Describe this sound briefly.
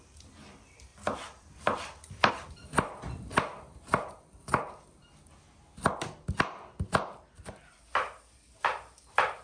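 Kitchen knife chopping pineapple on a wooden cutting board.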